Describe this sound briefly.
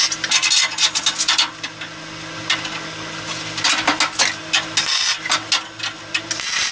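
Short crackling MIG tack welds on square steel tubing, between quick metallic clinks and clanks of steel spindles, a spacer block and clamps being set on a steel welding table, over a steady low hum.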